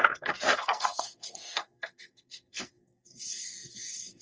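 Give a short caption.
Sheets of paper rustling as they are handled and laid down.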